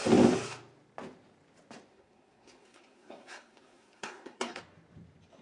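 Cordless drill running as it backs a screw out of a wooden kitchen cabinet, stopping under a second in. Then a few short knocks and clunks against the cabinet's wood frame, the loudest a pair about four and a half seconds in.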